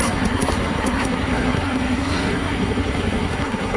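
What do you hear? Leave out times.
Yamaha Ténéré 700's 689 cc parallel-twin engine running while the bike is ridden.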